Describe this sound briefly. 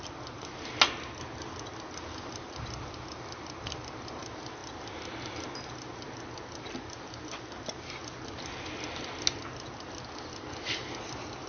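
Small metallic clicks of steel tweezers and tools on a watch movement's plate and parts.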